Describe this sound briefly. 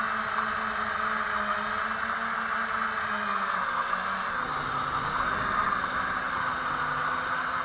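Quadcopter's brushless motors and propellers whining steadily, heard close up from a camera on the frame.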